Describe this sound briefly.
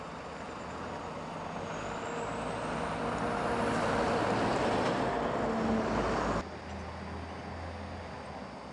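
Road traffic.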